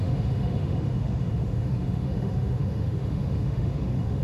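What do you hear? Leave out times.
Cabin noise inside an Embraer E175 climbing after takeoff, from the wing-mounted GE CF34-8E turbofans at climb power. A steady low rumble runs throughout, with a couple of steady humming tones above it.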